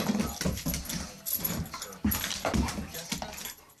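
A dog whimpering and grunting in short pitched bursts, with quick sharp clicks and scuffles of its claws on a hardwood floor.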